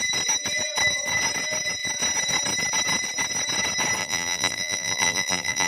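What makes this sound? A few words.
hand bell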